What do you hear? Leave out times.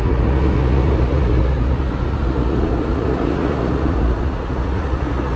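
Yamaha MT-07's parallel-twin engine running at a steady cruise, its pitch drifting slowly up and down with small throttle changes, under steady wind noise.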